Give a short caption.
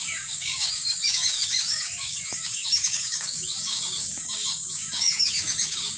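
Many small birds chirping and calling continuously, over a steady high-pitched hiss.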